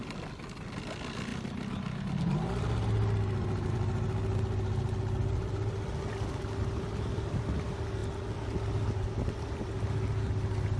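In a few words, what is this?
outboard motor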